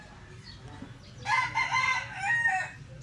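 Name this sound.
rooster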